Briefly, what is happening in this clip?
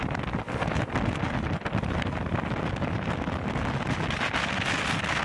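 Storm wind of about 50 knots blasting across a sailing yacht's cockpit and buffeting the microphone with a heavy, continuous rumble.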